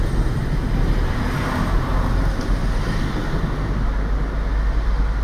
Oxford, Oxfordshire, UK - Storm during a late night world cup match
I rushed outside during half time of a world cup match this summer.....
15 June, ~00:00